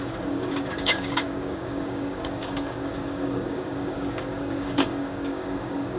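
Plastic stand-fan parts (pole, collar and base) being handled and fitted together, giving a few sharp clicks and knocks, the loudest about a second in and about five seconds in, over a steady low hum.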